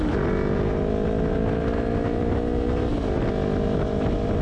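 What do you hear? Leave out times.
Yamaha YZF-R3's 321 cc parallel-twin engine accelerating through the gears.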